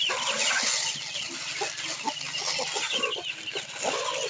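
Chickens clucking and chicks peeping steadily while they are being fed, with dry rice grains poured into a plastic basin.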